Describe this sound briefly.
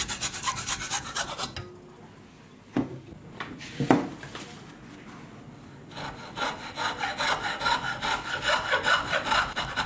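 Hacksaw cutting through a hardwood board held in a bench vise: fast, even back-and-forth strokes.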